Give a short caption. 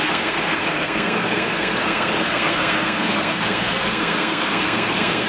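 Plastic waste crusher machine running, a steady loud mechanical din with no letup.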